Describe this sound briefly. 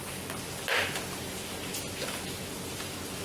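Sharp plastic clicks and knocks as the plastic body of an Orpat OEK-8127 electric kettle is handled and worked with a screwdriver.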